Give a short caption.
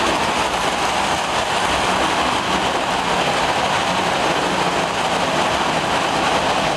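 Lionel O-gauge model train running along the track, a steady rattling rush of metal wheels on rails that keeps an even level throughout.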